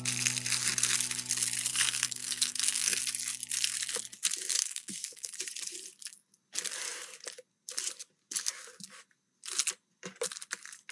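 Clear plastic packaging crinkling as stationery items are handled. It is dense for the first half, then comes in several short separate rustles.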